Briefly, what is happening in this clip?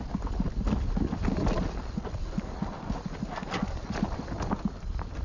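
Mountain bike riding down a rough bike-park trail: a dense, irregular clatter of chain, frame and tyres knocking over dirt and rocks, over a steady low rumble.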